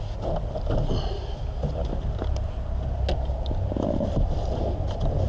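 Plastic interior trim panels in a van being handled and pulled by gloved hands: scattered light clicks, knocks and rubbing over a steady low rumble.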